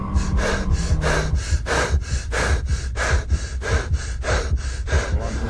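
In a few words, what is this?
breathing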